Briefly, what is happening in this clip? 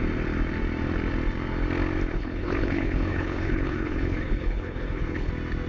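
Kawasaki KLX150 dirt bike's single-cylinder four-stroke engine running steadily while the bike is ridden.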